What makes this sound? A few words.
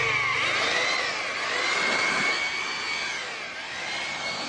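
leaf blower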